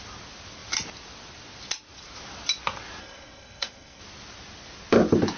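A handful of sharp, separate clicks and taps from bonsai hand tools being handled while roots are worked on a rock. The loudest click comes a little after one and a half seconds in, and a louder bout of handling noise follows near the end.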